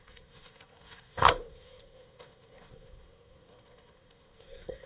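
Sheets of A4 cardstock being handled and laid down on a desk: light paper rustles and taps, with one loud, sudden slap of card about one and a half seconds in.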